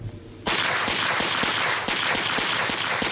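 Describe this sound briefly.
V-AR 9mm self-loading rifle with a locked breech firing.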